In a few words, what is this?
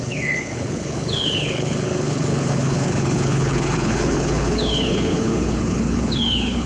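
traffic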